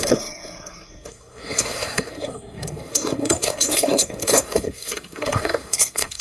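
Quick metallic clicks, rattles and scrapes of a spring-loaded squirrel kill trap being worked open and pulled out of its wooden tree-mounted box, growing busier from about one and a half seconds in.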